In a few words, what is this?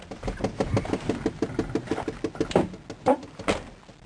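truck engine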